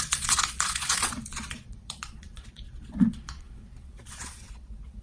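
Crinkling and tearing of a Russell Stover sugar-free chocolate's wrapper as it is unwrapped by hand. The crackling is dense for about two seconds, then thins to scattered crackles that die away about four and a half seconds in.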